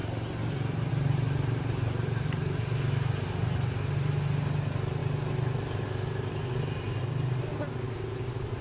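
Steady background ambience: a continuous low rumble with a thin, unbroken high-pitched whine over it.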